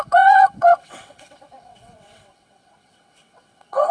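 Rooster giving a short, loud, three-part crow near the start, followed by a quieter falling run of notes, and crowing again just before the end.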